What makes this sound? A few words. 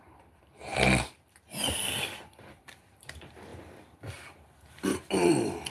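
throat clearing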